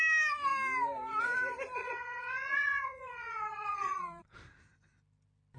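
A cat's long, drawn-out meowing, its pitch rising and falling in a wavering, almost word-like way, like a cat saying "bana ne". It stops about four seconds in.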